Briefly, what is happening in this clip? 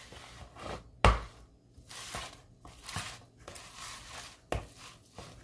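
Peeled purple yam (ubi) being mashed by hand in a bowl: irregular knocks and squashing thuds of the mashing tool against the yam and bowl.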